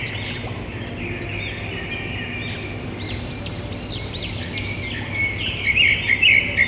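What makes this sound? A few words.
bird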